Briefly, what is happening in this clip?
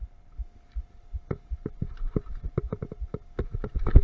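Mountain bike clattering and rattling down a rough, rocky trail: an irregular stream of knocks from the frame and wheels hitting stones and roots.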